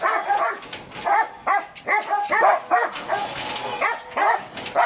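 Caged dogs barking repeatedly, short sharp barks coming about twice a second.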